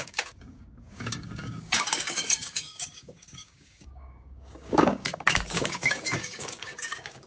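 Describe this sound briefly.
Glass jars and bottles smashing as they tumble down concrete stairs, with shards clinking and skittering across the steps. There are about five separate bouts of crashing and tinkling.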